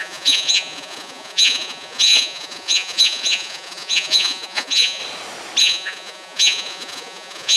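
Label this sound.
robin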